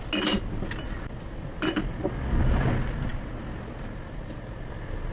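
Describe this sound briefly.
Sharp metallic clinks of steel parts knocking together as a lathe's three-jaw chuck holding a square bar is turned by hand against a dial indicator: four clinks, the first and last loudest, with soft handling rustle between.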